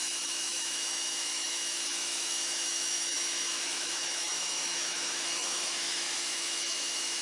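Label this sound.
pressure washer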